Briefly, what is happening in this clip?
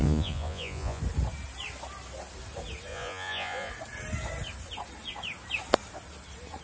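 A hen and her chicks: chicks peep over and over in short, high, falling notes while the hen clucks.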